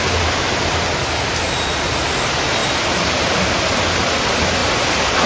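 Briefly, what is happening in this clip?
Steady heavy rain, an even unbroken hiss.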